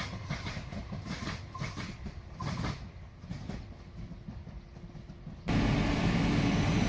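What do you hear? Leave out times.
Madrid Metro 6000-series electric train (CAF, 1998) running along the track, its wheels clicking over the rail joints.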